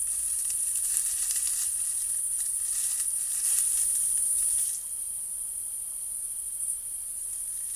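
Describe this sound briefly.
Night insects chirping in a steady, high-pitched chorus.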